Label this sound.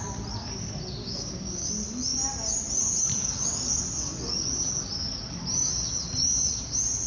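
swift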